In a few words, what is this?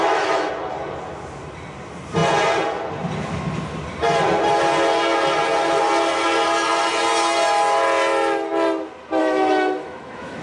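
train horn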